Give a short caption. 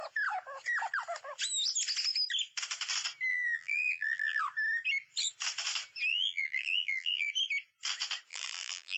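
White-rumped shama singing without a break: a long, varied string of rich whistles, fast trills and rising and falling phrases, interrupted now and then by short harsh bursts.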